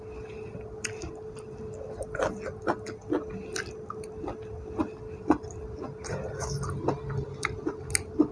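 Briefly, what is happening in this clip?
A person chewing and eating by hand, with soft mouth sounds and scattered small clicks and crunches at irregular intervals. A faint steady hum runs underneath.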